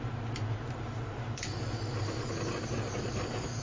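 Handheld butane torch clicking on about one and a half seconds in, then a steady hiss of its flame. A steady low hum runs underneath.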